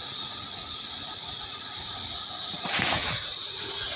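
Steady high-pitched insect chorus. A brief rustle of the phone being handled about three seconds in.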